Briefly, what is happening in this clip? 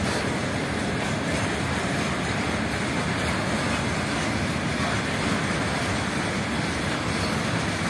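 Freight train of tank wagons rolling past: steady wheel-on-rail noise from the passing cars.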